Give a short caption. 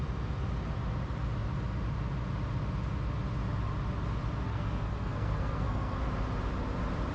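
Ship's engine room machinery running: a loud, steady drone with a constant low hum, heard from the stairwell leading down into the engine room.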